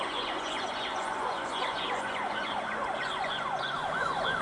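Emergency-vehicle siren sounding a rapid yelp, its pitch rising and falling about three times a second, layered with fainter overlapping sweeping tones like a busy city soundscape.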